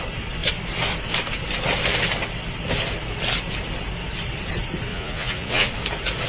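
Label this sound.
paper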